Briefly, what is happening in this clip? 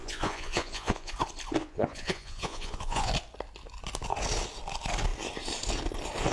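Porous, cola-soaked ice being bitten and chewed, a dense, rapid crunching and crackling that keeps up throughout.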